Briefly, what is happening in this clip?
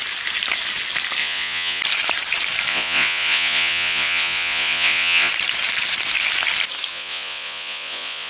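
Burger patties frying in a skillet over a campfire: a dense, steady sizzle with many sharp pops.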